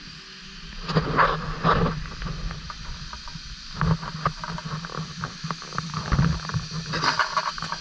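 A rubbish truck's diesel engine running with a steady low hum as the truck comes slowly up the street. Irregular knocks and clatters sound over it, the loudest about a second in and again near the end.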